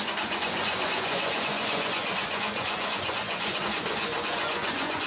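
A small engine or motor running steadily, with a fast, even rattle and a low steady hum.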